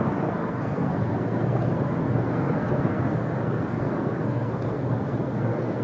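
Steady drone of a Lockheed Super Constellation airliner's four radial piston engines as it lands, with no sharp events.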